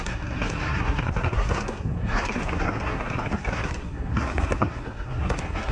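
Mountain bike riding down a bike park trail, heard from a rider-mounted camera: a steady rumble of tyres over dirt with continual rattling and clatter from the bike. The noise thins out briefly twice.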